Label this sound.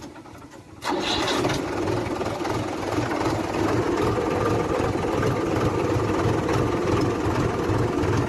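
tractor engine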